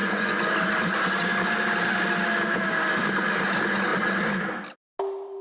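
A dense, noisy wash with a few sliding tones cuts off suddenly about four and a half seconds in. A single struck tone like a singing bowl follows and rings on steadily.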